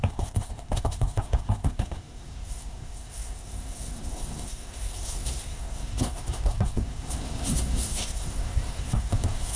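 Close handling noise of hands at work: a dense, irregular run of light crackles, rustles and taps, growing louder toward the end.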